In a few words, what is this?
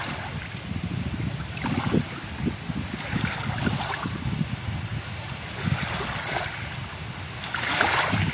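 ocean waves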